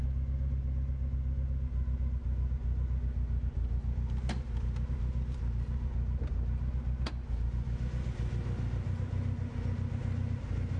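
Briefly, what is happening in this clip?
Toyota AE86 Trueno's 4A-GZE four-cylinder engine idling steadily during a warm-up, in first gear, with a slight ticking noise.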